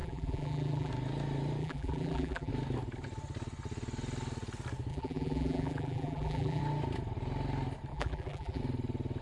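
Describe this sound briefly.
Honda Fourtrax Rancher ATV's single-cylinder four-stroke engine running steadily as the quad is ridden over rough forest ground. Small knocks and rattles from the bumps are heard under it.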